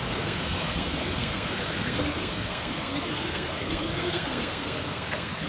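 A steady, even rushing hiss of outdoor background noise, with no bird call standing out.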